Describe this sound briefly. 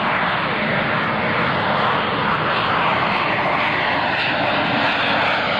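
Twin-engine F/A-18 Hornet jets flying a low two-ship formation pass. Their turbofans make a loud, continuous jet noise with a sweeping, phasing tone that shifts as the aircraft fly by.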